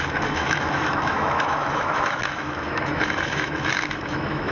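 Steady road noise inside a moving car: engine and tyres running on the road surface, with no impact or sudden event.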